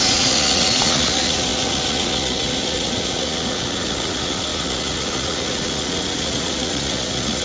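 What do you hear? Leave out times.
Tissue-paper maxi-roll embossing and rewinding line running, a steady machinery drone with a few short bursts of compressed-air hiss.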